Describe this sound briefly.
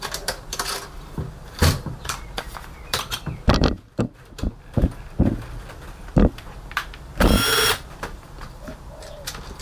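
Metal clicks, clunks and rattles of a desktop PC's steel case and drive cage being taken apart by hand.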